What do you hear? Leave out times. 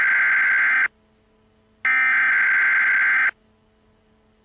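Emergency Alert System tones: three short bursts of SAME header data.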